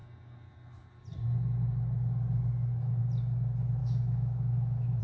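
A loud, steady low mechanical hum, like a motor or engine running, starts suddenly about a second in and holds unchanged, with faint short high chirps now and then over it.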